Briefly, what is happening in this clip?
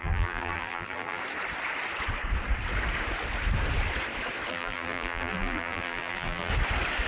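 Small sea waves washing and splashing against shoreline rocks, a steady rushing wash, with a few low gusts of wind buffeting the microphone.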